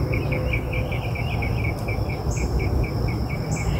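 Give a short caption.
Small birds calling: short, falling chirps in quick bunches.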